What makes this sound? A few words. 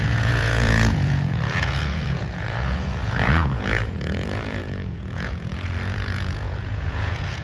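ATV engine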